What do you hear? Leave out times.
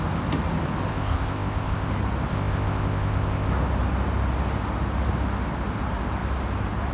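Fire boat's engines running under power with a steady low hum that swells and eases slightly, over a steady rush of noise.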